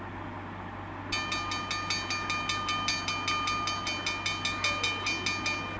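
A low steady rumble and hum, joined about a second in by a held high tone and an even rhythmic clatter of about four beats a second.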